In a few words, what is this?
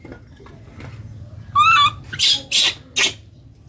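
monkey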